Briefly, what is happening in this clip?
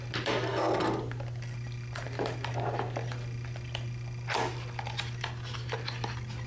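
A small cardboard retail box being slit open with a utility knife and unpacked by hand: scattered clicks, scrapes and cardboard rustling.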